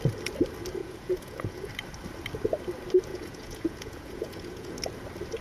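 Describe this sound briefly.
Underwater sound of a coral reef, picked up by the camera's mic beneath the surface: a muffled, wavering rush of water with irregular sharp clicks and crackles scattered throughout.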